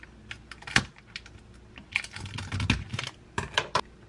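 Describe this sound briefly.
Kitchen food-prep handling sounds.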